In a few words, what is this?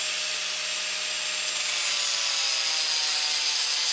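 power tool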